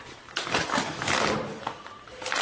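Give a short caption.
A clear plastic bag holding screws and small fittings crinkling and rustling as it is picked up and handled, in three bouts with short pauses between.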